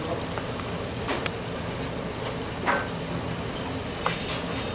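A wooden spoon stirring julienned carrots in a wok, over a steady low kitchen drone. Three sharp clicks of the spoon against the pan come about one, three and four seconds in.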